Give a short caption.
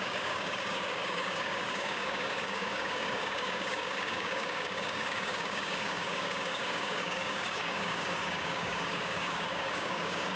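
5-inch gauge live steam locomotive and riding trolley running steadily along the track at speed: a loud, continuous running noise with no break.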